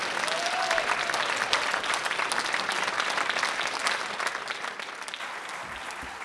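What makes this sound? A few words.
applause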